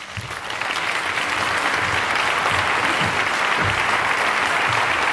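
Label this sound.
audience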